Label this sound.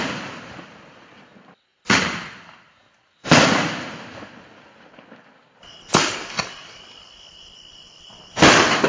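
fireworks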